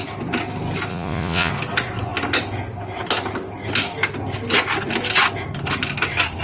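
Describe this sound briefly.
Irregular plastic clicks, taps and rattles of hands working at a laser printer's plastic housing, unplugging the scanner unit's wire connectors, over a faint steady hum.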